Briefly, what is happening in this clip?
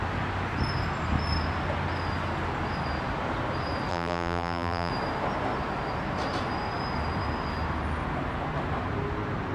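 Steady wash of city road traffic, many cars passing on the streets below.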